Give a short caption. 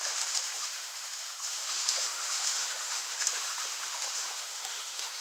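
River current rushing steadily around a wading angler, with small scattered splashes.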